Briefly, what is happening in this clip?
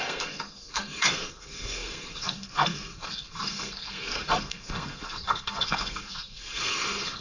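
Hand ratchet clicking in short, irregular runs as bolts are run into the roof rack parts, snugged in but not torqued down.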